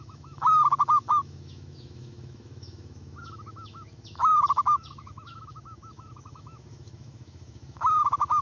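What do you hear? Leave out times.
Zebra dove cooing.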